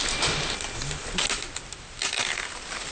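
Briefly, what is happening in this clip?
Scattered sharp clicks and knocks over rustling as a hunter climbs a tree and hangs a metal hang-on tree stand.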